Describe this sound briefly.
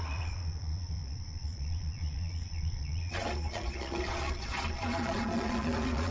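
Water poured from a bucket into the top of a vertical PVC pipe riser of a gravity-fed poultry-nipple waterer.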